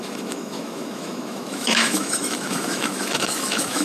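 Wire whisk clinking and scraping against a glass bowl as it beats a thick, creamy batter of oil and powdered sugar. A sharp knock about two seconds in is followed by quick light clicks of the wires on the glass.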